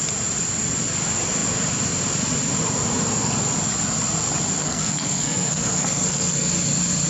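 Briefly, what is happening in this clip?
Steady high-pitched drone of insects.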